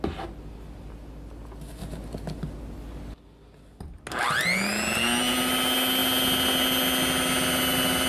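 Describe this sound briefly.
Electric hand mixer whipping egg whites into meringue in a glass bowl.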